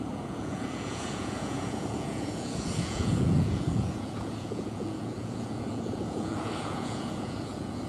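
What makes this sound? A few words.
jet engine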